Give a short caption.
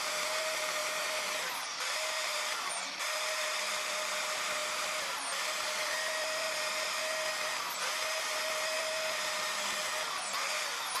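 Bandsaw cutting a wooden knife handle scale: a steady machine run with short breaks.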